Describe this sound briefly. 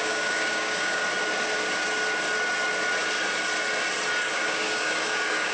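Jet airliner turbofan engines running steadily: an even rushing noise with a steady high whine and a lower hum, holding the same level throughout.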